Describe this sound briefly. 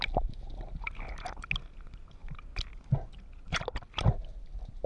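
Underwater sound on a diver's camera: water gurgling and sloshing around it, with many sharp clicks and knocks while the diver swims and handles the float line.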